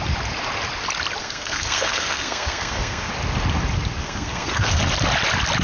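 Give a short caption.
Wind over calm sea water lapping gently.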